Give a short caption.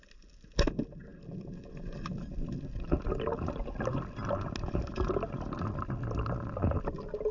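Water sloshing and gurgling.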